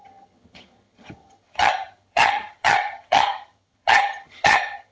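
Small long-haired dog barking six times in quick succession, starting about two seconds in. It is barking at a cat hiding inside a cat-tree play house.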